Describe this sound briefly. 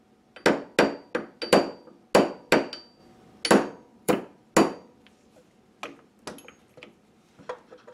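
Hammer striking a pin punch set in the chuck of a vintage brace drill, metal on metal with a short ring on some blows.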